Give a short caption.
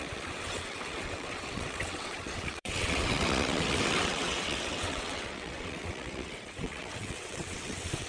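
Sea waves breaking and washing over coastal rocks, with wind buffeting the microphone.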